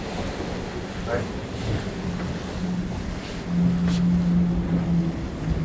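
Wind and rough sea rushing past a fast-sailing offshore trimaran, with a steady low hum that comes in partway through and grows louder about three and a half seconds in.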